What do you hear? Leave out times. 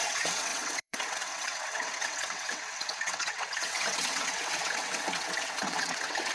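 Chicken leg pieces deep-frying in hot oil: a steady sizzle with dense crackling.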